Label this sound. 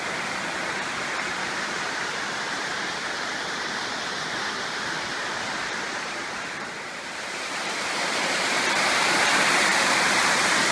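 waterfall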